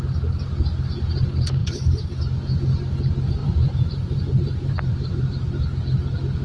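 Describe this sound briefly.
Military helicopter hovering low, its rotors making a steady, low, rumbling drone.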